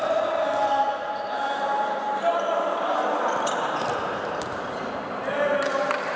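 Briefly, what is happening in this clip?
Handball bouncing and slapping on a sports-hall floor amid players' shouts, echoing in the large hall.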